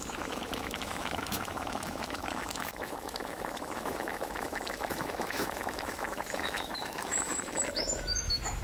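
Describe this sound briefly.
A large pot of beef stew boiling: a steady bubbling full of small pops.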